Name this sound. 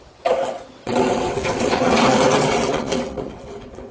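cordless drill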